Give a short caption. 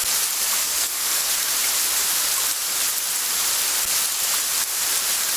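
Steady rain falling, an even hiss of drops that keeps on without a break.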